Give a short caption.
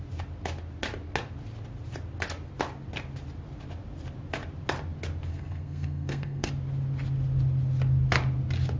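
A tarot deck being shuffled by hand: sharp card snaps, mostly in groups of two or three, about fifteen in all.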